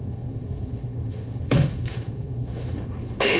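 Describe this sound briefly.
Empty plastic mixing bowl handled and set down in a stainless steel sink.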